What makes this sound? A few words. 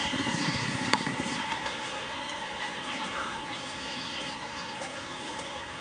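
train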